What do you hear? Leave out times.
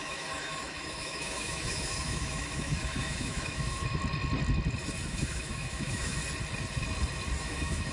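Wood lathe motor running steadily with a constant hum and whine while sandpaper is held against the spinning wooden bowl, adding a high hiss that drops out briefly a few times.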